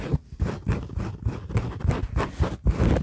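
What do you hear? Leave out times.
Fingernails scratching, scraping and rubbing a fabric baseball cap and its beaded rhinestone appliqué, in quick, dry, irregular strokes close to the microphone.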